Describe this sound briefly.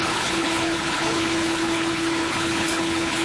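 Cab interior of a 71-911EM 'Lvyonok' low-floor tram: a steady electrical hum holding one constant pitch over an even low rumbling noise.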